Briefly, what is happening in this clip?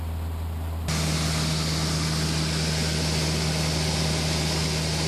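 Cessna Aerobat's four-cylinder piston engine and propeller droning, heard from inside the cabin.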